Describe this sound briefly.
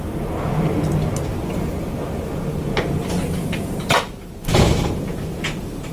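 A few sharp clicks and knocks over a low steady hum.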